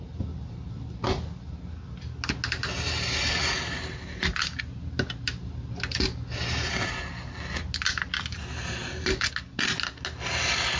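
Snap-off utility knife slicing through a textured black sheet of sole material along a steel ruler: three drawn-out scraping strokes of about a second each, between sharp clicks and taps from the blade and ruler.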